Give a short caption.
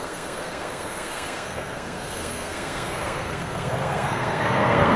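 ANA Boeing 767 twin-jet airliner rolling out just after touchdown, its engines going into reverse thrust.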